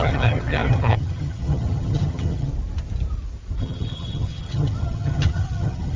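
Wind rumbling on an outdoor microphone, with faint distant voices shouting across the field.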